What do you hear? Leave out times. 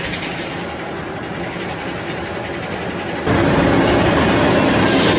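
Sawmill log carriage running along its track while the 700-horsepower, 56-inch circular head saw cuts through the log.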